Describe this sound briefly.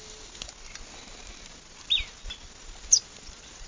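Birds giving several short, high chirps that fall in pitch.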